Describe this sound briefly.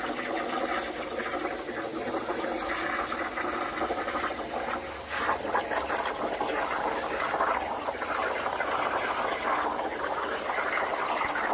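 CNC plasma cutting table at work. First its drive motors whine up, hold and wind down as the torch moves into position.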